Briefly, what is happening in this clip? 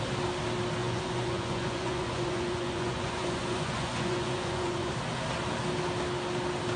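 Martin 1636 flexo folder-gluer running in production.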